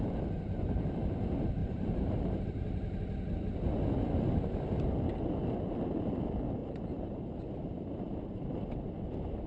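Motorcycle engine running at low speed as the bike rolls slowly, heard as a steady low rumble.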